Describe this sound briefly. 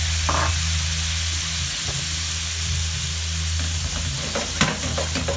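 Water in a hot stainless-steel pan of frying meat patties, hissing and sizzling as it boils off into steam.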